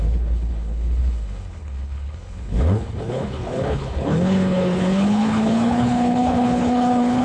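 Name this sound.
car engine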